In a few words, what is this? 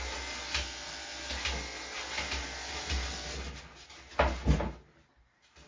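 dog clipper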